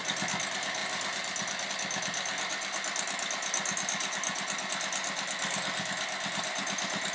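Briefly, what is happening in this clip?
A home sewing machine running steadily during free-motion quilting, its needle stitching in a rapid, even rhythm.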